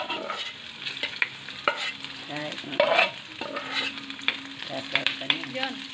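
Chopped onion and garlic sizzling in oil in a frying pan while a metal spoon stirs and scrapes against the pan with sharp clicks. About two and a half seconds in, a louder scrape as more ingredients are spooned from a metal bowl into the pan.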